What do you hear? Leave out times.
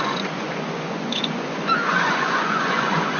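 Spinning reel being cranked in three bursts, a whirring that winds line back in against a hooked fish.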